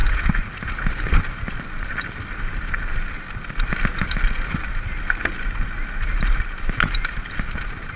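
Mountain bike rolling down a bumpy dirt singletrack, with wind rumbling on the microphone and the bike rattling and clicking over the bumps. A sharper knock comes about six and a half seconds in.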